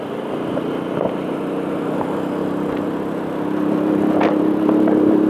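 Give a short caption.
Motor vehicle engine noise over steady road noise.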